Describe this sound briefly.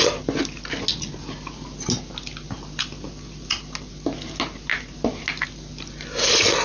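A person chewing and biting sardines and rice close to the microphone, with irregular wet mouth sounds and occasional sharp clicks.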